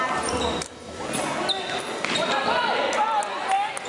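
Basketball bouncing on a hardwood gym floor during play, a series of sharp thuds among the voices of players and spectators echoing in a large hall.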